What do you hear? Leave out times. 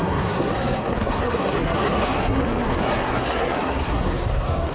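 Sea waves splashing and churning just below, with a steady rush of wind on the microphone.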